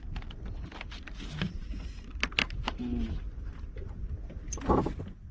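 Fishing gear being handled on an outrigger boat: scattered sharp clicks and knocks as a float line is set over the side, over a steady low rumble of wind and water.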